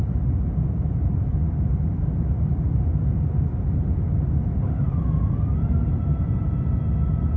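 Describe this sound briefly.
Steady low roar of airliner cabin noise from the engines and airflow on approach.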